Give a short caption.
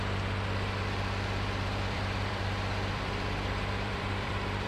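Ursus 1201 tractor's six-cylinder diesel engine running steadily, a loud, even, low note with no change in pitch.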